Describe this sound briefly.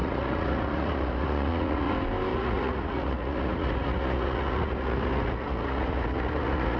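Honda XR650R's single-cylinder four-stroke engine pulling the motorcycle up to highway speed.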